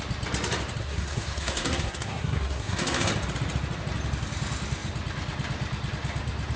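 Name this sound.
tractor engine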